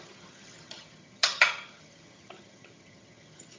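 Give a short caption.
A tint brush clicking and scraping in quick taps against a plastic hair-colour mixing bowl as toner is mixed.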